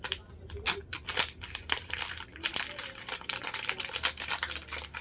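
Plastic packaging crinkling as it is handled and pulled open: a dense run of crackles starting about half a second in.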